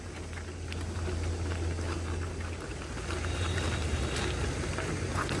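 Motorcycle engine running at low speed on a rough track, with scattered small clicks and rattles. Its steady low hum turns uneven about two and a half seconds in.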